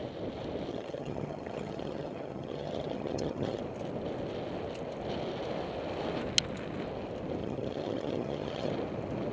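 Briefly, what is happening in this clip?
Mountain bike rolling along a dirt trail, heard from a camera on the bike or rider: a steady rush of wind and tyre noise.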